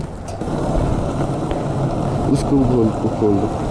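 Petrol gushing from a pump nozzle into a plastic jerrycan: a steady rushing noise. A voice speaks faintly about two and a half seconds in.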